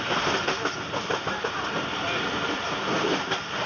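Passenger train running at speed, its wheels clattering over the rail joints in an uneven stream of clicks over a steady rumble, heard from the last coach.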